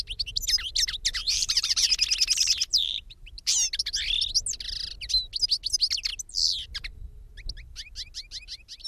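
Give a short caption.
Small finch singing: fast twittering and trilled phrases with short breaks, over a steady low hum.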